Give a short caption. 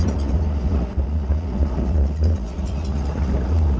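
Wind buffeting on a bike-mounted onboard camera's microphone at racing speed: a loud, deep, uneven rumble that never lets up.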